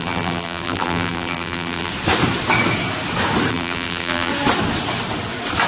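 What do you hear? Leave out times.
Automatic bottle screen printing machine running.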